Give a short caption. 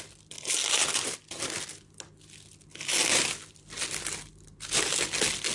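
Clear plastic wrapping crinkling in about six separate bursts as it is pulled and handled off a plate of rice cakes.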